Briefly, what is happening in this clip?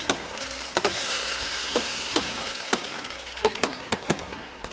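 Fireworks display.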